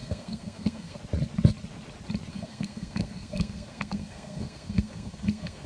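Baby macaque suckling at its mother's nipple: irregular soft mouth clicks and smacks, several a second, over low dull thumps.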